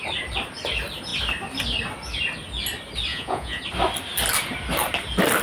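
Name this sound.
birds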